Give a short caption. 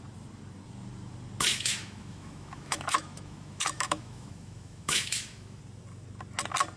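A .22 LR rimfire rifle.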